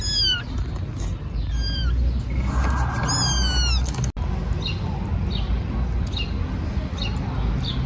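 Kittens meowing: three high mews in the first half, each falling in pitch, the last one longer. They sound over a steady low background rumble. Faint short high chirps follow in the second half.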